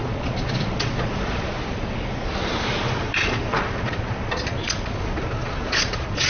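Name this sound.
ratchet wrench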